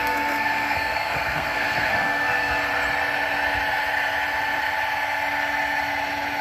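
Mighty Mule 660 gate opener's electric actuator arm running with a steady whine as it swings a steel tube gate closed.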